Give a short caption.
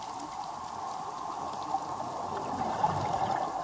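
Underwater ambience from a scuba dive: a steady watery hiss with faint scattered clicks.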